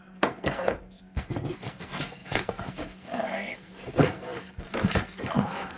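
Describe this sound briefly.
Plastic packaging and a cardboard box being handled while a pair of speakers is unpacked: irregular crinkling, rustling and light knocks throughout.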